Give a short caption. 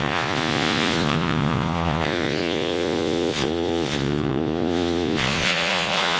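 Rally car engine driven hard: its note climbs and falls again and again, with sudden steps as it changes gear and lifts.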